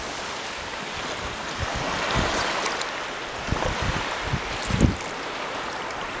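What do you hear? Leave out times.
Small sea waves lapping and washing onto a sandy shore, heard close to the water's surface, with wind gusting on the microphone and a few low thumps.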